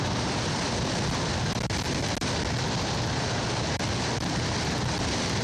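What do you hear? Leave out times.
Steady, loud wind noise buffeting the microphone while riding a gas-powered vehicle along a road, with a low steady engine hum underneath.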